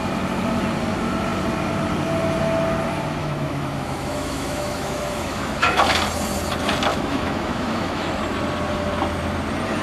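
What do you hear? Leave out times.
Hitachi Zaxis 350 hydraulic excavator working: diesel engine and hydraulics running steadily, with a whine that comes and goes as it digs and swings.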